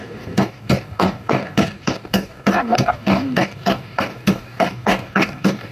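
Wooden pestle pounding garlic and salt in a stone mortar, with steady strikes about three a second.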